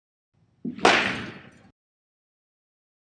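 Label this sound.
baseball bat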